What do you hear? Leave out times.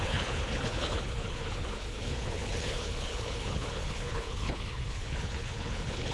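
Wind buffeting an action camera's microphone during a mountain-bike ride: a loud, even rumble with scattered clicks and rattles.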